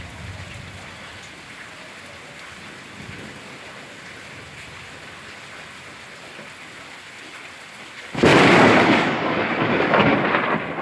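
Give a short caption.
Steady rain falling through the night.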